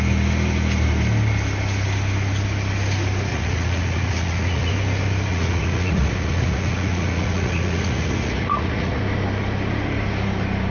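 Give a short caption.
Mini Cooper's engine idling steadily just after being started.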